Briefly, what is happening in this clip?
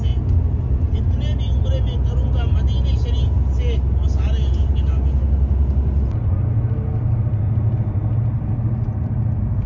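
Steady low rumble of a coach bus running, engine and road noise heard from inside the cabin.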